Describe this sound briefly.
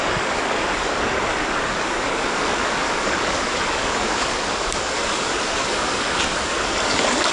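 Shallow river water running and rippling steadily, with some wind on the microphone. A few sharp clicks and taps break through.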